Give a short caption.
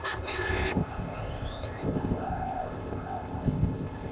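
A speedboat's engine drones in the distance as it tows a banana boat, with wind on the microphone and people's shouts and laughter.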